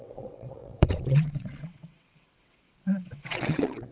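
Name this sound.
water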